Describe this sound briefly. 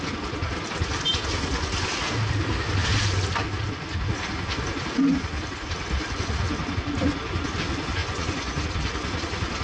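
Water from a garden hose running and splashing on wet concrete during a motorcycle wash.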